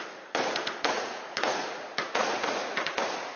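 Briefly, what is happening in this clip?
A FIRE CLUB "KENDO" 200-shot firework cake firing.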